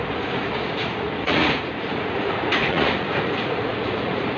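Three sharp knocks, the loudest about one and a half seconds in, with a few fainter clicks over steady background noise.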